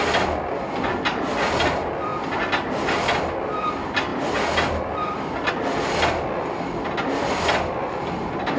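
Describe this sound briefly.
Gang saw of a Dutch wind-powered sawmill: a frame of several vertical blades cutting through a log, rasping in a steady rhythm of strokes as the frame runs up and down.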